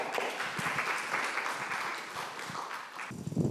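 Audience applauding, many hands clapping, which stops about three seconds in and gives way to a lower, muffled rustle near the end.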